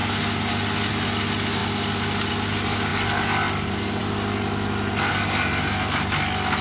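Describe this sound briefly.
Diesel-engined towable 6-inch woodchipper running steadily at working speed while branches are fed in and chipped, the engine's hum under a continuous grinding rush of chipping.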